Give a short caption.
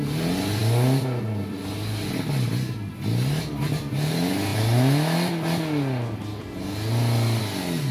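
Suzuki Jimny Katana engine revved up and down over and over, about eight swells of rising and falling pitch, as the 4x4 crawls through a rocky river bed with water up to its wheel hubs.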